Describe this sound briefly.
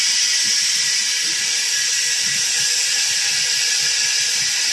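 Steady hiss of pressurized gas rushing out of a refrigerator's tubing into a plastic catch bottle while the lines are flushed with lacquer thinner.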